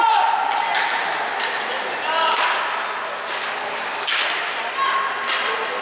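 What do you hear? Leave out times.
Spectators' voices talking and calling out at an ice hockey game, mixed with sharp knocks and slaps of sticks and pucks against the ice and boards.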